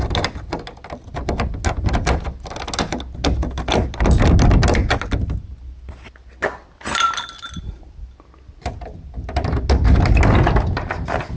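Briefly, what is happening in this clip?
A homemade metal rod tool works the inner mechanism of a mortise door lock through the hole left by a snapped-off euro cylinder. It makes repeated clicks, knocks and metallic rattling and scraping, in several busier spells, as it tries to lift the locking bolt.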